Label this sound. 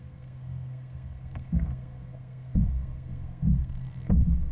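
kayak hull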